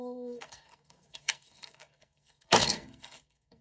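Unboxing handling: a few light clicks, then one loud thunk about three seconds in as something is set down or dropped. A brief steady tone sounds at the very start.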